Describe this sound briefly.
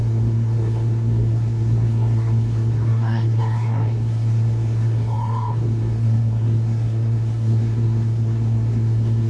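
Motorboat engine running at a steady drone while towing, with water rushing past the hull.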